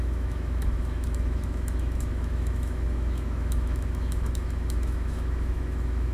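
Computer keyboard typing: irregular, scattered key clicks as a line of code is typed, over a steady low hum.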